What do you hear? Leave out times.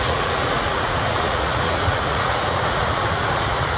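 Claas Lexion 760 TerraTrac combine harvester running steadily while harvesting maize, with a tractor running alongside it: a continuous machine drone carrying several steady whining tones.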